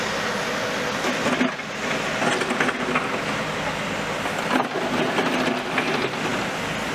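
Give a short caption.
Heavy diesel construction machinery running at a work site.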